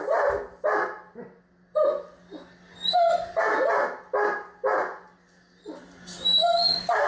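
German Shepherd barking in rapid runs, some barks drawn out into high whiny yips, with a short pause about two-thirds of the way through: the frustrated tantrum barking of a dog whose ball has rolled under the bed.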